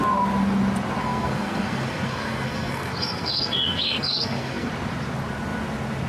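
A quick run of small bird chirps about halfway through, over a steady wash of background noise with a low hum.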